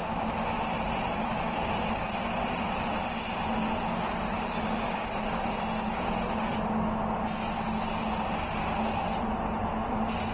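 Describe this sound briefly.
Compressed-air spray gun hissing steadily over the constant drone of a paint booth's extraction fans.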